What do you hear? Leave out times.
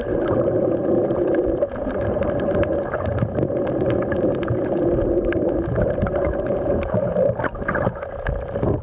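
Underwater sound picked up by a camera below the surface: a steady droning hum with a fluctuating rumble beneath it and scattered faint clicks.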